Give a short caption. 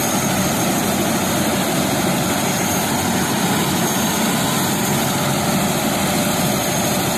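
Turbine helicopter running on the ground with its rotor turning: a loud, steady rotor and engine noise with a high turbine whine.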